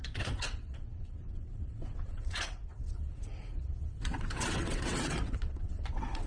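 Brown paper wrapping on a parcel crackling and rustling as it is grabbed and lifted, loudest for about a second from four seconds in. A few sharp clicks come near the start, over a low rumble of handling noise.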